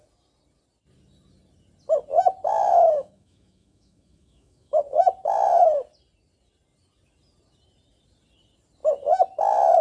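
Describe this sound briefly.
Female spotted dove cooing.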